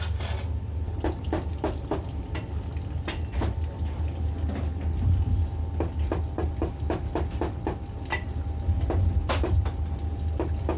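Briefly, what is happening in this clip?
Chinese cleaver chopping through braised beef tripe and brisket onto a thick round wooden chopping block, knocking in quick runs of strokes with pauses between. A steady low hum runs underneath.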